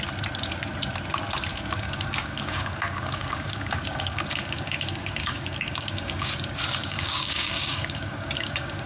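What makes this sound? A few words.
frying food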